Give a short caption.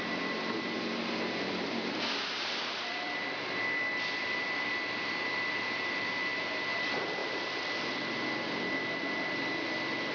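Grinding-ball production line machinery running with a steady, loud mechanical noise.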